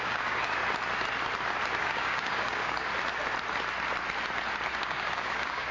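Audience applauding, a steady, dense round of clapping.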